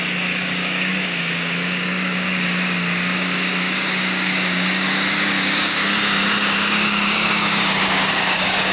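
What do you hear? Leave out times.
Turbocharged diesel engine of a Light Limited Super Stock pulling tractor held at full throttle under load, its note steady with a high turbo whine over it and growing louder.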